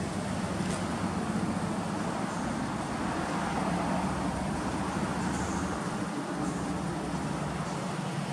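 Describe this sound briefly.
Subaru Legacy B4's turbocharged flat-four engine idling steadily, heard through its STI aftermarket muffler.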